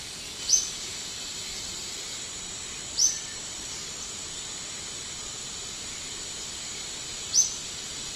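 Steady high-pitched insect drone, as of crickets or cicadas. Three short, high chirps stand out above it, a few seconds apart.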